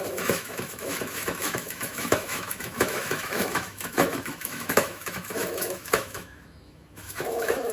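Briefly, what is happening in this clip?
A puppy's paws and claws scrabbling inside a plastic tub, knocking and scraping it on a tiled floor in a rapid, irregular run of clicks and scrapes.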